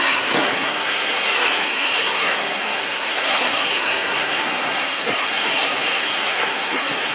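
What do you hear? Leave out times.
Double-stack container train on well cars rolling past, its steel wheels on the rails making a steady noise.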